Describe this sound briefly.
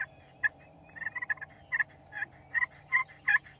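Turkey call worked by hand to imitate a hen, sounding close and loud.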